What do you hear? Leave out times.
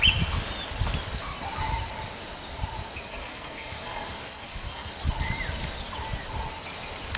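Birds calling in roadside jungle.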